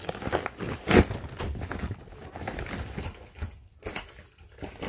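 Disposable puppy pad crinkling and rustling as the whelping dog shifts on it: a run of short crackles, the loudest about a second in, growing sparser in the second half.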